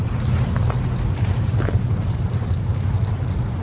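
A steady low rumble with no clear source, most of its weight in the bass.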